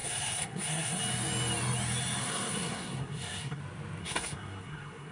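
Stanley cordless drill/driver running for about three seconds with a rising, wavering whine, driving a screw into a seat's headrest mount; a sharp click comes near the end.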